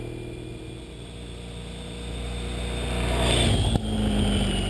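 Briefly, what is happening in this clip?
Honda ST1300's V4 engine with Staintune mufflers making repeated fly-bys: the exhaust note swells as the bike approaches, drops in pitch as it goes past, and fades, with revs rising and falling in between.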